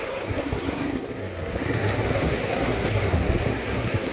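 Wind buffeting the microphone in a low, uneven rumble, over a steady wash of beach surf.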